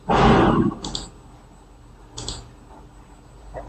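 Computer mouse clicks, a few faint sharp clicks spaced a second or more apart, after a short loud rush of breath-like noise near the start.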